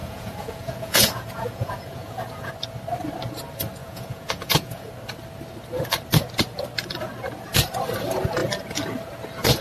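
Sharp plastic clicks and snaps as a laptop keyboard is pried off the plastic locks of its palmrest case. The loudest snap comes about half a second in, and several more follow one by one through the rest.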